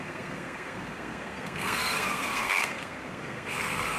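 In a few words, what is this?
cordless drill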